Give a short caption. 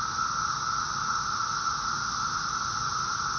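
Chorus of cicadas calling in a steady, unbroken drone at one constant pitch, with a fainter, higher hiss above it.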